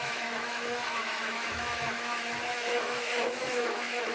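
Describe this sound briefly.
Electric stick (immersion) blender running without a break, puréeing fish soup in a pot: a steady motor hum with the blade churning the liquid.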